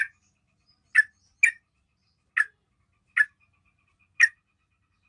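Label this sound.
bulbul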